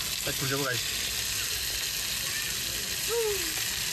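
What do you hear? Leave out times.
A steady hiss, with a few faint voices now and then.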